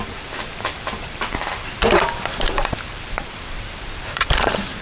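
Handling noise from a small plastic LEGO model being moved and set down on a blanket: a cluster of sharp clicks and rustles about two seconds in, and a louder short cluster about four and a half seconds in, over a steady hiss.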